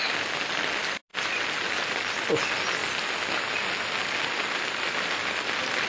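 Steady rain falling on a greenhouse roof, an even hiss that cuts out for a moment about one and a half seconds in.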